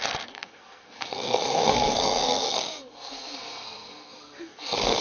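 A sleeping person snoring: two long snores of about a second and a half each, some three and a half seconds apart.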